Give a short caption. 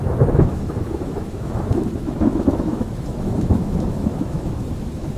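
Thunder rolling over steady rain.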